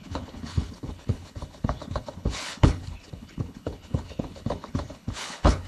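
Rice-flour dough being patted flat by hand on a flour-dusted steel plate to shape a bhakri: quick, uneven soft slaps, several a second, with a couple of louder swishing pats.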